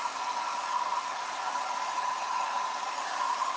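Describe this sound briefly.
Handheld hot-air blow dryer running steadily, drying freshly applied chalk paste on a silk-screen transfer.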